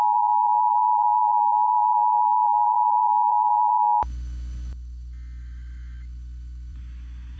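Emergency Alert System attention signal: a steady two-note tone near 900 Hz that cuts off abruptly about three and a half seconds in. After it comes a low steady hum, with a sharp click near the end.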